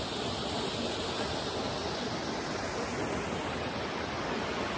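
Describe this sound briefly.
Steady rush of a waterfall pouring over rock.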